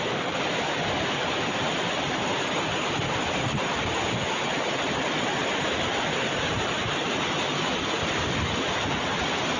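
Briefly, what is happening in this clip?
Mountain stream rushing over boulders, with a waterfall pouring behind it: a steady, even rush of white water.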